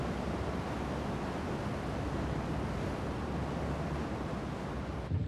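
Steady rushing of rough sea and wind, a dense hiss of surf. Near the end the hiss drops away, leaving only a low rumble.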